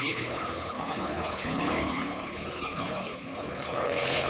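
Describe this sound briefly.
Pickup truck engine revving hard in repeated surges.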